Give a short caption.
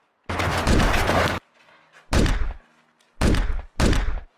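Gunshots: a single sharp bang.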